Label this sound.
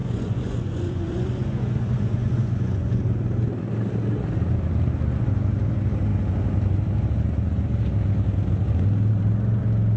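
ATV engine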